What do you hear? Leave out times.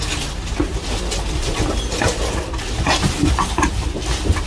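Hands working flower stems and foliage into a flower garland on a cardboard-covered table: irregular rustling with light taps and clicks.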